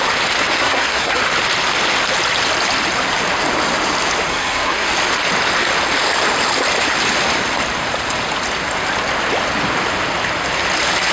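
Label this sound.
waves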